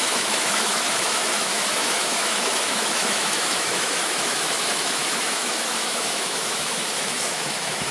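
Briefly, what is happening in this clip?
Mountain stream rushing and splashing over mossy rocks and a small cascade, a steady full rush of water close by.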